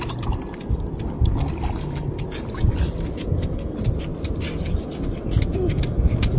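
Wind buffeting the microphone in a low, uneven rumble, with faint water sounds and scattered small clicks from the wet ground.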